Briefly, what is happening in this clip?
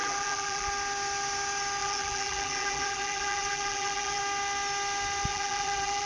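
A steady, high, unwavering whine with overtones from an off-road vehicle's engine and drivetrain, crawling down a steep slope in low gear.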